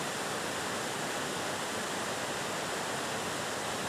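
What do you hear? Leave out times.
River Tees rushing over rocky rapids: a steady, even rush of whitewater.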